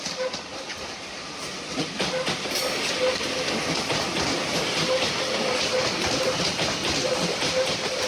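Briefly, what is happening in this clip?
A passenger multiple-unit train passing close by, its wheels clattering over rail joints and points, with a steady hum underneath.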